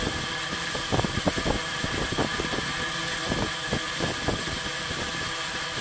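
Black fine-liner pen scratching and tapping on sketchbook paper in short strokes as small petals are drawn, heard as irregular ticks and scrapes over a steady background hiss with a faint hum.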